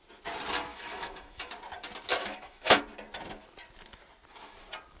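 A snow scraper rasping across the van in several rough strokes while snow and ice are cleared off it, with a sharp knock about three seconds in.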